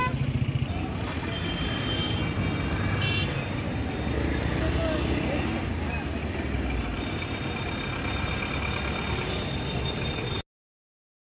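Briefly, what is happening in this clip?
Street traffic noise with vehicle horns honking.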